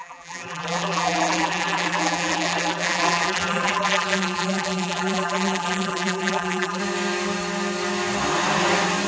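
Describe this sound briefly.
DJI Mavic Pro quadcopter on its original propellers.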